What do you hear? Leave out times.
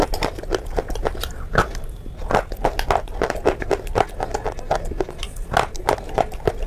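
Close-miked crunching and chewing of red slate pencils: a person bites off pieces and chews them, a dense run of sharp, crackling crunches.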